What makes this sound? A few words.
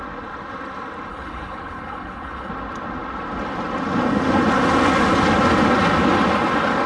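ocean waves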